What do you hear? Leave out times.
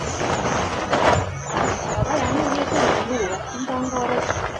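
A large sack rustling as it is picked up and handled, with quiet voices talking in the background.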